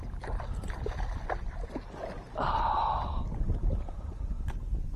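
Handling knocks and water sounds on a fishing kayak over a low rumble of wind on the microphone, with two short rushing noises, one about halfway through and one at the end.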